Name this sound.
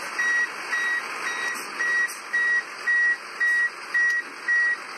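reversing alarm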